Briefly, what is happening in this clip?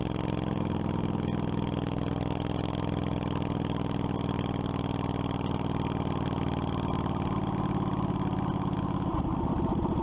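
Predator 670cc V-twin engine of a Yerf Dog 3203 go-kart running steadily at a constant pitch.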